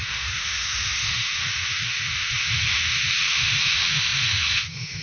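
Outdoor ambience: a steady high hiss over an uneven low rumble of wind on the microphone. The hiss stops abruptly about four and a half seconds in, leaving the wind rumble and a fainter hiss.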